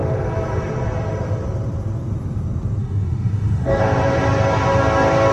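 Norfolk Southern freight locomotive's air horn sounding a long, sustained chord. It fades about halfway through, then sounds again, louder, about three and a half seconds in.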